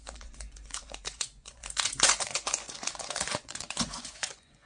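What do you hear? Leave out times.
Foil trading-card pack wrapper crinkling and tearing as it is pulled open and the cards are slid out.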